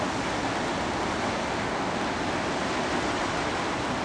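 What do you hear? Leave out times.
Steady wash of Tasman Sea surf breaking on a rocky coast.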